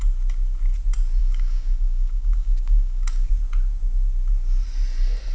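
Small irregular clicks and light scrapes of a stainless steel watch case back being pressed and turned into place by hand, over a low steady hum.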